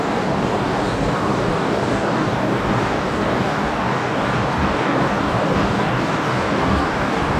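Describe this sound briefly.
River water rushing steadily over rocks and small cascades: a continuous, even roar of flowing water.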